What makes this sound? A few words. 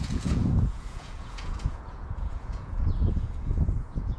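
ladder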